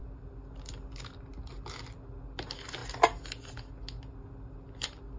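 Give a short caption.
Clear plastic bags crinkling and rustling as keyboard accessories are handled and lifted out of a cardboard box, with scattered small knocks of cardboard and packaging.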